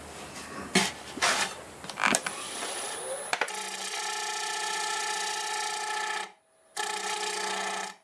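Wood lathe turning a bowl while a hand-held turning tool cuts its top edge, wood that does not cut cleanly. Irregular scraping strokes with sharp clicks for about four seconds, then a steady pitched cutting hum that drops out twice briefly.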